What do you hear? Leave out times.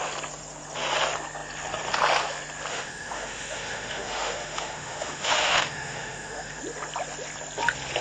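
Night ambience at a waterhole.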